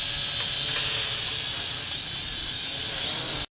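FQ777 FQ40 brushed quadcopter's motors and propellers in flight: a steady high-pitched whine that wavers in pitch, louder about a second in. It cuts off abruptly near the end.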